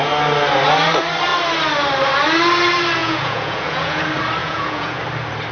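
Car engine revving, its pitch rising and falling in about three swells as the car is shunted back and forth into a tight parallel-parking space.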